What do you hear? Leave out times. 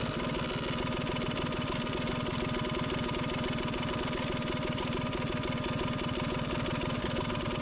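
Husqvarna 300 TE's single-cylinder two-stroke engine running under changing throttle.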